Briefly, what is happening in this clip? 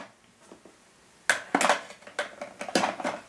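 Makeup containers and compacts clacking and rattling as they are rummaged through by hand, in several short spells of clicks.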